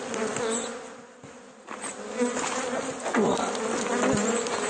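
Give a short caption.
Agitated honeybees buzzing around a just-disturbed nucleus hive, stressed after being worked without smoke. Individual bees zip past close with rising and falling pitch.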